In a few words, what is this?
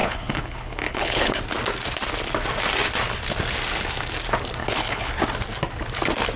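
plastic wrapping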